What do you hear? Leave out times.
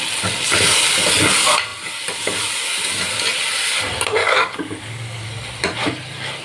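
Metal spoon stirring soya chunks and vegetables in a hot aluminium pressure cooker, with sizzling.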